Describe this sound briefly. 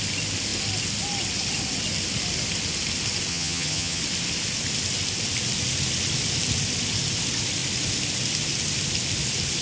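Steady outdoor background.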